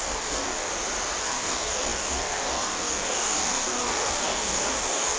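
Steady, even rushing noise of an Airbus A320-232's IAE V2500 turbofan engines as the airliner flies over, heard from the ground.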